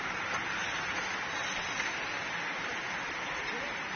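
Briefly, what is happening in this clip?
A large bunch of road racing bicycles rolling past close by: a steady hiss of many tyres on asphalt and whirring drivetrains.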